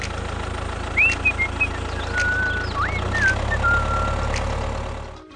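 Tractor engine running steadily with a low, evenly pulsing rumble, a few short bird chirps over it in the middle; the sound drops away briefly near the end.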